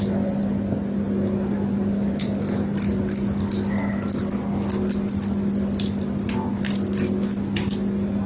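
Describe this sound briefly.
Spoon spreading thick vegetable batter in a metal baking tray.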